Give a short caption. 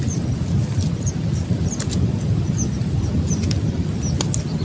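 Open-air ambience: a steady low rumble, with small birds chirping in short high notes again and again and a few faint clicks.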